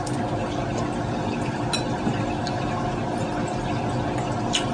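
A steady background trickle of running water, with a few faint sharp clicks of crab shell being picked apart by hand.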